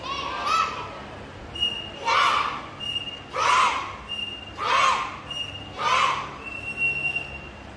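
A group of children shouting together in unison, five loud shouts about one and a quarter seconds apart, in time with their drill moves. A short, steady high tone sounds in the gaps between most shouts.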